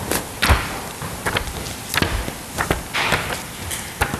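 Pages of a thick printed catalogue being leafed through: irregular papery flicks and short rustles as the pages fall over one after another.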